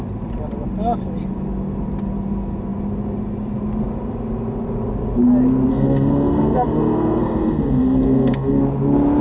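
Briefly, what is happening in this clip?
Ferrari 458 Italia's V8 engine heard from inside the cabin, running at steady revs through a bend.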